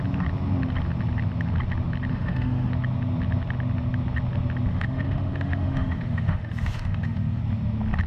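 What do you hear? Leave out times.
Sea-Doo personal watercraft engine running hard at speed, its pitch dipping and rising several times as the throttle changes. Sharp thumps and splashes come as the hull hits the chop.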